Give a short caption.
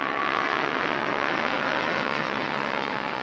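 Formation of F-15J Eagle fighter jets flying overhead, their twin turbofan engines a loud rush with a whine that slowly falls in pitch as they pass.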